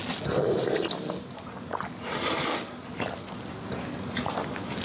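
A person slurping the last of the soup straight from a bowl tipped up to the mouth: a few noisy slurps, the loudest about two and a half seconds in.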